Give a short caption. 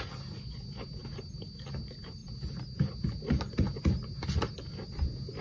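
Close-up chewing and crunching of thin, crispy potato chips, with rustling from the chip bag.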